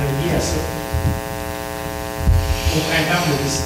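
Steady electrical mains hum from the sound system, with faint speech from people away from the microphones and a single low thump about halfway through.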